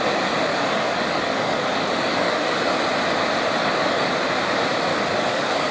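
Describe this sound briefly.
Ocean surf washing over and around shoreline rocks: a steady rush of water noise without distinct breaks.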